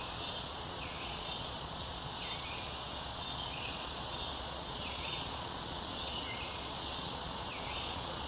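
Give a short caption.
Late-summer forest insect chorus: crickets and other insects keep up a steady high shrill.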